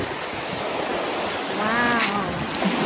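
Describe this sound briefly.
Small lake waves washing in and running back over a pebble shore, a steady wash of surf.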